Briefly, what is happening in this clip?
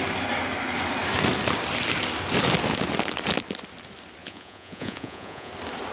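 Strong blizzard wind rushing over the tablet's microphone, with rustling and knocking as the tablet is lifted out of the snow and carried.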